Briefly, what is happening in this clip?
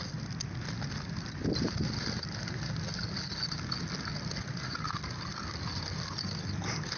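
Loose steel nails clinking and rattling in a plastic bag as handfuls are scooped out, with the bag crinkling throughout.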